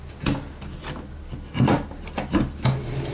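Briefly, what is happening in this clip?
Wooden parts of a tabletop easel clicking and knocking as it is handled and adjusted.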